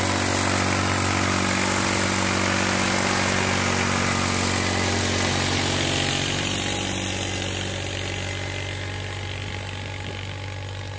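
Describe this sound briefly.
Three-cylinder Perkins diesel engine of an Ursus C-360 3P tractor running steadily under load while pulling a three-furrow plough.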